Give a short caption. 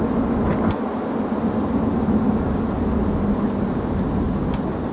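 In-cabin sound of a BMW 520d F10 on the move: a steady low rumble of road noise and its four-cylinder turbodiesel.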